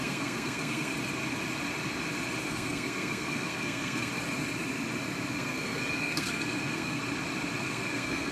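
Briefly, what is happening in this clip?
A steady mechanical hum and rush with a faint high whine over it, running evenly throughout.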